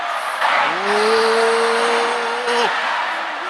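A person's voice holding one drawn-out note for about two seconds, sliding up at the start and breaking off near the end, with short fragments of speech around it.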